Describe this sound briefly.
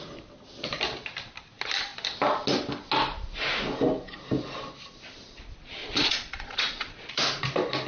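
Irregular clicks, knocks and short scrapes of a metal block plane, a bar clamp and a pine bench leg being handled on a wooden workbench.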